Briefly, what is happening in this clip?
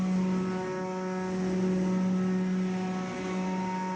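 5-axis CNC milling machine cutting.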